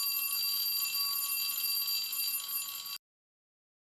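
Electric school bell ringing steadily and loudly for about three seconds, then cutting off suddenly.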